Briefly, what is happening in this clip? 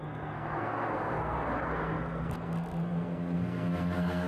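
A motor vehicle's engine going by.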